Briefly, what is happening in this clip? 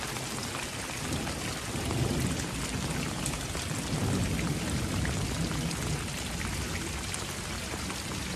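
Heavy tropical rain falling steadily, with low rumbles of thunder rolling in several times.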